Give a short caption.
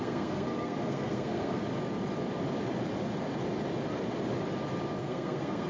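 Cabin noise of an Embraer E-175's General Electric CF34-8E turbofan engines and airflow during the climb after takeoff.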